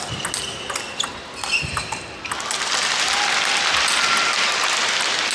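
Table tennis ball clicking off bats and table in a knock-up rally, at an irregular pace. About halfway through, a steady rushing noise from the hall rises underneath the clicks.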